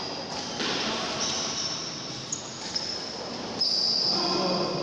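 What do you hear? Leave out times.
Badminton rally.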